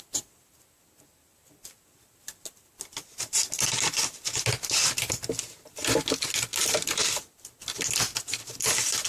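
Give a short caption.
Felt-tip marker scratching across paper in short strokes, with clicks and rustling as the art supplies and paper are handled.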